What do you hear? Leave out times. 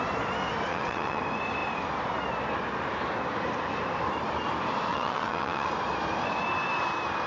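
Electric Formula Student race car driving a cone course: its motor whine rises and falls in pitch as it speeds up and slows through the turns, over a steady bed of tyre and wind noise.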